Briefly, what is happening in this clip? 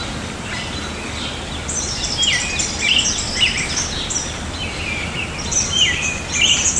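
Several birds chirping faintly in short runs of quick, high notes, over a low steady background noise.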